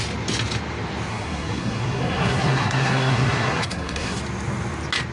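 Steady low hum of a running engine, with light clicks of copper wires knocking on the metal tabletop, twice near the start and twice near the end.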